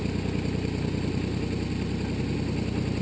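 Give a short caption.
1981 Ford 555 backhoe's engine running steadily at the operator's seat while the boom and ditching bucket are worked through the soil.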